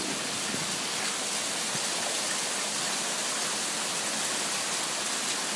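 Heavy rain pouring down in a thunderstorm: a steady, dense hiss of rain falling on the street and surfaces around.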